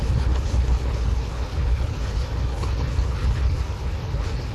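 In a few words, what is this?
vehicle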